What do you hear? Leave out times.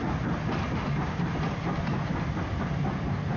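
GWR Hall-class steam locomotive 4930 "Hagley Hall" working hard past, its exhaust beating out a rapid, even rhythm over steam hiss as it pulls away from a speed restriction.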